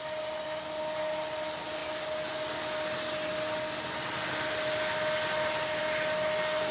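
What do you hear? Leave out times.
Freight cars (tank cars, flatcars and a boxcar) rolling past on the rails, with a continuous rolling rumble and a steady high-pitched wheel squeal held at one pitch.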